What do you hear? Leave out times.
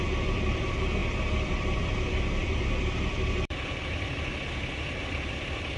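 Fire engines' diesel engines idling, a steady low rumble, with faint voices in the background.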